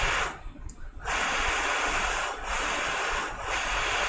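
Hot air rework station blowing on a phone logic board to hold it at soldering temperature: a steady hiss that breaks off briefly several times.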